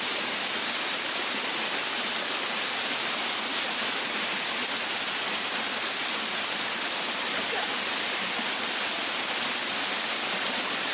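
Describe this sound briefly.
Steady rushing of a small waterfall and stream pouring over rocks.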